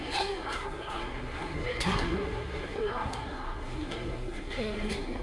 Arset Ben Chebi, Marrakesch, Marokko - kids playing in echoing street
kids play soccer in a narrow street, with a flattering echo
(Sony D50, OKM2)
Marrakesh, Morocco, 28 February 2014